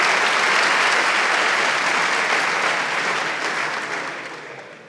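Audience applauding, a dense patter of clapping that dies away over the last two seconds.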